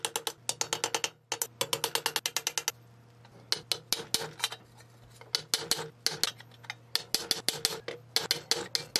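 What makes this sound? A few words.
clicking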